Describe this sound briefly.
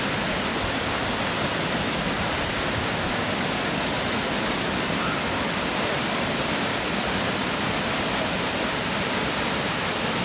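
Ellinjaa Falls, a waterfall pouring down a rock face into a plunge pool, with a steady rush of falling water.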